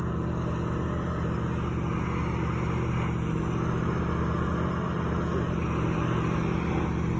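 Engine of a slow-moving works train running at a steady low speed: a constant low drone that holds even throughout.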